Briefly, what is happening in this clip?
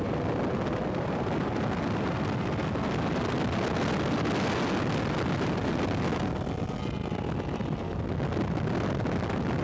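Outboard engines of an SST 140 tunnel-hull race boat and the camera boat running at speed side by side, mixed with water rush and wind buffeting the microphone.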